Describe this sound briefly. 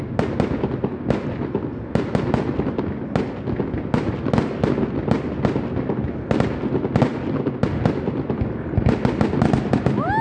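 Fireworks display.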